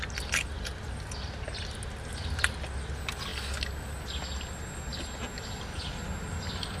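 Close-up chewing and small wet mouth clicks from someone eating soft baked sweet potato, scattered irregularly over a steady low hum.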